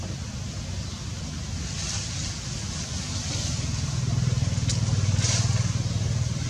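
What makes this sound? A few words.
vehicle engine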